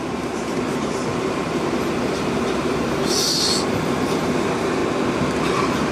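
R142A subway train running, a steady rumble of wheels and motors, with a brief hiss a little past halfway through.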